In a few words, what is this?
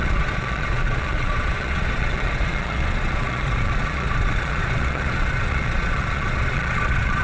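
car engine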